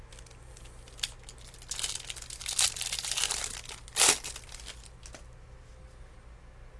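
A trading card pack's wrapper being torn open and crinkled by hand, in a stretch of rustling from about two seconds in that is loudest near the four-second mark. A few light clicks from cards being handled come before and after.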